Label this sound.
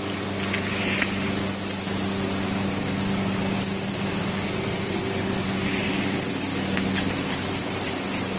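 cricket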